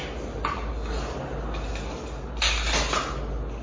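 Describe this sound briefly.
Office chair parts being handled and fitted together.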